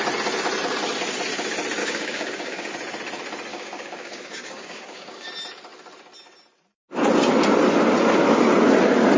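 Paddy threshing machine running steadily. The sound slowly fades over about seven seconds, drops out briefly, then returns loud and close.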